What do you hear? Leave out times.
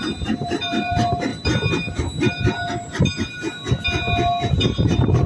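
Canadian Pacific 2816, a Hudson-type steam locomotive, rolling past slowly.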